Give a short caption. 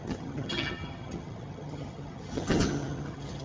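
Metal clanks from the stainless drain gate of a commercial restaurant dishwasher.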